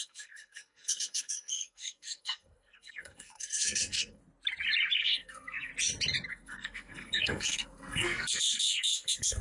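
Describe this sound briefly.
Budgerigar chirping and chattering in a run of quick, varied high chirps.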